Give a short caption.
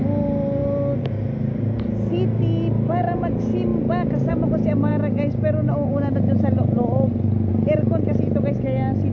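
Street traffic: a vehicle engine running as a steady low hum.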